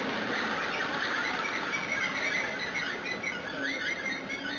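5-inch gauge ride-on miniature train running along the garden track as it pulls away, with a steady rolling noise and a wavering high squeal.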